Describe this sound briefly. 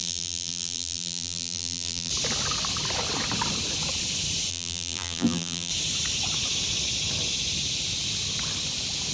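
Steady high-pitched insect chorus droning over the swamp.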